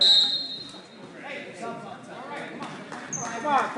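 Referee's whistle blown once, a short sharp blast about a quarter second in, stopping the wrestling action, with voices calling around it.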